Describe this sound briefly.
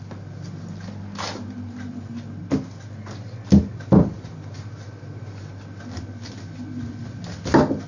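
Green husks being stripped by hand from ears of sweet corn: crisp rustling and tearing of the husk leaves, with a few sharp snaps.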